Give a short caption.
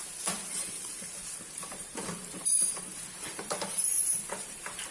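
Wooden spatula stirring a chicken-and-vegetable stir-fry filling in a frying pan.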